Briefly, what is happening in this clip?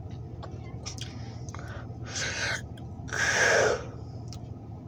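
Steady low hum of the waiting passenger train's diesel locomotive idling.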